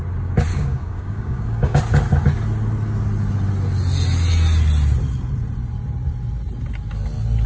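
BMW N55 turbocharged inline-six running under load while driving, heard from inside the cabin, with a few sharp exhaust pops about a half and one and a half seconds in, the crackle of its MHD Stage 2+ burble tune; the revs rise again near the end.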